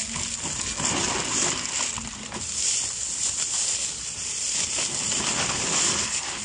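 Clear plastic bags and instant noodle packets rustling and crinkling in an irregular run as they are handled and packed by hand.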